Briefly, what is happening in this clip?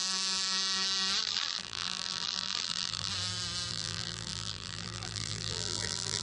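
Aeromarine H45 RC gas boat with a custom modified two-stroke gasoline engine, running at high revs with a steady, high buzzing note.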